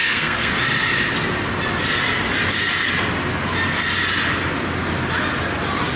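Japanese black bear tearing at and chewing leafy plants: rustling foliage and rhythmic crunching about once a second, loudest right at the start.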